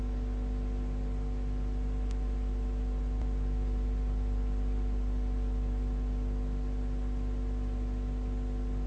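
Steady electrical mains hum with several steady tones over an even background hiss, the noise floor of an old recording. One faint click comes about two seconds in.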